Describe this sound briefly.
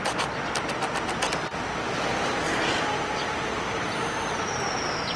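Steady road traffic noise.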